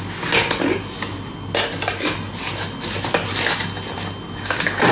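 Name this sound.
dried chillies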